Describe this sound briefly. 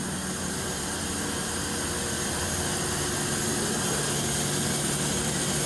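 Steady hum of basement machinery with a low drone. Over it come scattered metallic clicks and knocks as a fire alarm pull station is opened and worked with a screwdriver. The alarm itself is not yet sounding.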